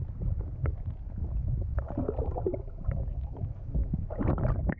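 Muffled water sloshing and gurgling heard through a camera held under the sea surface, with scattered clicks and two louder bursts of splashing, about two seconds in and near the end, as a hooked pollack is drawn up at the surface. The sound drops away sharply just before the end.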